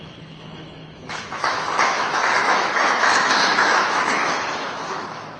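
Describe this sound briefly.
Audience applauding.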